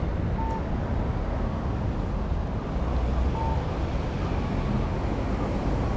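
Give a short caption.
City street traffic on a wet road: a steady rumble and hiss of passing vehicles and tyres.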